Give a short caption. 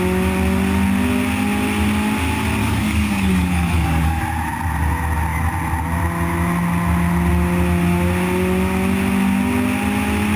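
Onboard sound of an Outlaw-class stock car's engine at racing speed on a short paved oval.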